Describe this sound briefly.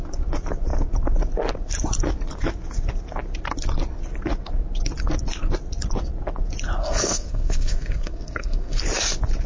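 Close-miked eating: a person biting into and chewing soft, sauce-glazed food, with wet smacking mouth sounds and a few louder bites.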